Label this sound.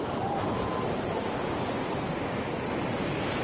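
ocean waves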